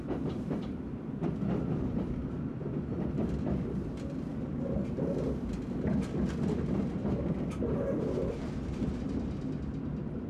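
Kintetsu limited express train running at speed, heard from inside the passenger car: a steady rumble with scattered irregular clicks of the wheels passing over rail joints.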